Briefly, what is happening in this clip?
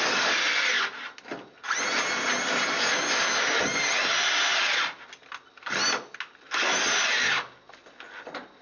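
Cordless drill driving a 9 mm stainless-steel drill bit through a stainless steel sheet to enlarge a pilot hole.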